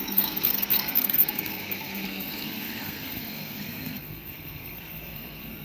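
Toy train running on plastic track, its small motor whirring and its wheels clattering. The rattle is loudest and most uneven in the first second or so as the locomotive passes close by, then settles into a steadier running sound.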